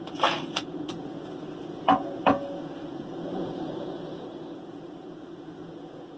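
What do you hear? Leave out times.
Tarot cards being shuffled and dealt onto a table.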